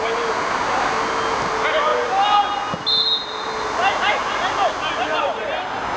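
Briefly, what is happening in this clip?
Footballers shouting and calling to each other across the pitch.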